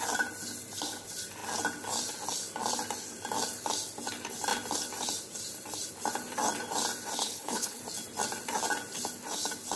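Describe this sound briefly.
A metal spatula scrapes around a black kadai, stirring coriander seeds as they dry-roast without oil.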